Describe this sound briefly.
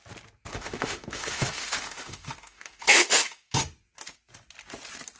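A plastic poly mailer bag crinkling as it is handled, with packing tape pulled off the roll and torn several times to tape the bag's adhesive flap and corners shut.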